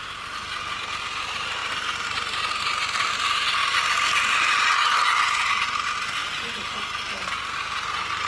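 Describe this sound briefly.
Battery-powered Plarail toy train's small electric motor and plastic gearbox whirring steadily as it runs on plastic track.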